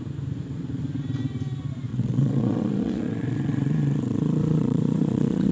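A small engine running steadily with a rapid low pulse, getting louder about two seconds in.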